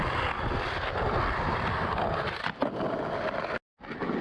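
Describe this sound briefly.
Skateboard wheels rolling over a concrete skate park surface: a steady, rough rolling noise with a few sharp clacks of the board.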